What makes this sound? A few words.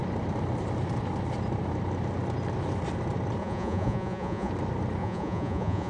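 bus engine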